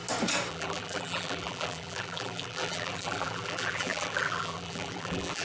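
A screwdriver driving a small screw into a sound card's rear bracket on a thin-metal PC case: irregular small metal clicks and scrapes, with a few sharper knocks.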